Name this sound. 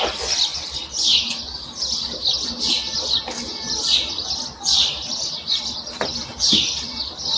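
bird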